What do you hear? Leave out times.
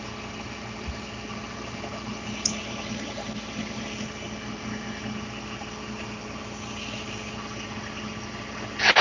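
Flatbed tow truck's engine idling steadily, a constant low hum.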